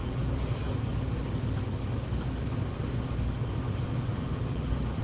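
Steady low hum and hiss of commercial kitchen machinery running, with no change through the stretch.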